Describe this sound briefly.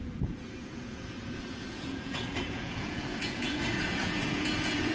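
EP2D electric multiple unit passing at speed, its wheels clicking rapidly over the rail joints, with a steady whine over the rumble.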